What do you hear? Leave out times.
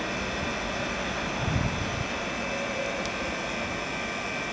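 Construction machinery running steadily at a street-works site, with a few low thuds and faint distant voices.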